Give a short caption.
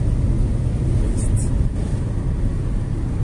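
Steady low rumble of road and engine noise inside a moving car.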